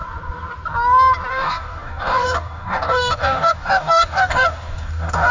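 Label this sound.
goose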